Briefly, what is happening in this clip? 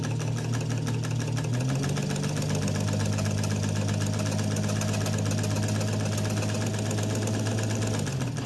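1920s Domestic sewing machine running with a fast, steady needle clatter over a hum.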